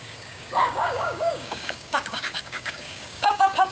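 Small dog barking in quick, high-pitched yips, several a second, starting near the end and loudest there; a softer wavering vocal sound comes about a second in.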